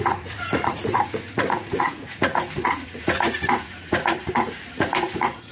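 A wooden dhenki, the foot-operated rice-pounding lever, working in a steady rhythm: repeated knocks about two a second, each with a short creak, as soaked rice is pounded into flour.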